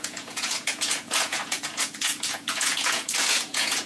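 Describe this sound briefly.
Foil blind-bag packet crinkling and crackling as it is handled and torn open by hand: an irregular run of sharp crackles and clicks.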